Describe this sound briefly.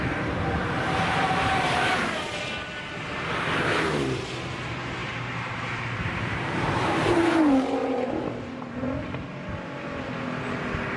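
Cars passing one after another at speed on a race track, about five or six pass-bys, with engines at high revs. Each engine note drops in pitch as the car goes by.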